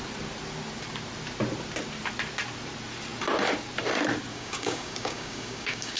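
Binders and notebooks being pushed and slid into a clear plastic desk organizer: scattered light clicks and knocks of plastic and card, with two louder scrapes a little past the middle.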